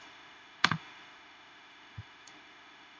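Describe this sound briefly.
About half a dozen sharp, scattered clicks of a computer pointer button as the pointer clicks through an app's tabs, over a faint room tone.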